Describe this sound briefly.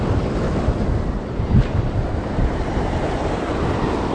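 Ocean surf breaking and washing over a rocky shore, with wind buffeting the microphone.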